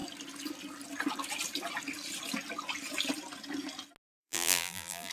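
Tap water running into a steel basin, with splashing as a mug scoops water and pours it over a small monkey being bathed. The sound cuts out briefly about four seconds in.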